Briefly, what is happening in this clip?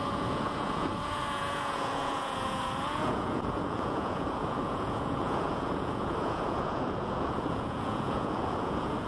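Electric motor of a C1 Chaser FPV flying wing whining steadily under wind rush.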